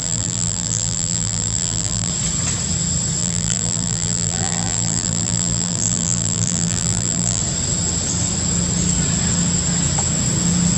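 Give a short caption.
Steady, high-pitched insect drone over a low background rumble.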